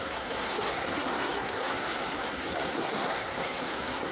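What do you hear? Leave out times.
River water running over a shingle bed, a steady rushing hiss.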